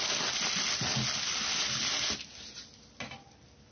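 Thin plastic bag crinkling as it is handled and gathered at the neck, stopping a little past two seconds in.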